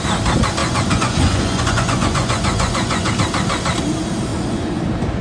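Drift car's engine being started: rapid, rhythmic starter cranking for about four seconds that then stops.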